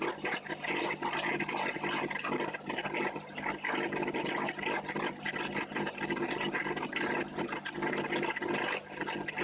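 Aquarium water bubbling and trickling steadily, with a faint low hum underneath.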